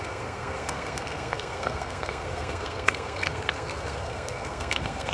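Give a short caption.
Two cats eating wet cat food from a plastic tub.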